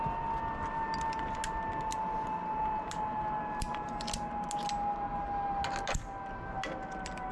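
Scattered sharp clicks and clinks of climbing-harness hardware, carabiners and lanyard being handled, the sharpest about six seconds in. Under them runs a steady whine that slowly falls in pitch.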